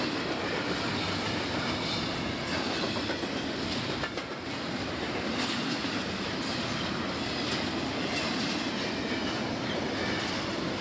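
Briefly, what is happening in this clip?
Double-stack intermodal freight train's container well cars rolling past, a steady loud rumble of steel wheels on rail with occasional clacks over the rail joints.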